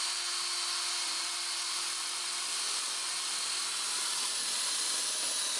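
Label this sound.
drill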